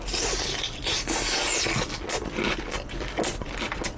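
Biting into and chewing a sauce-dipped fried cheese pork cutlet (cheese tonkatsu): irregular crunches of the breaded coating and wet mouth clicks, several a second.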